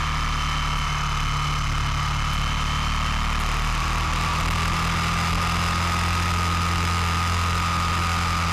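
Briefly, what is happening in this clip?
Onboard sound of a motorcycle at speed on a race track, the engine running steadily under load. Wind rushes over a camera mounted low by the front wheel, and the engine note drifts slightly up and down.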